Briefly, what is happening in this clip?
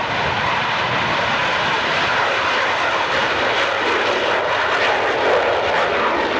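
Twin-engine F/A-18 fighter jet running at high power as it takes off and flies low past: a steady jet roar.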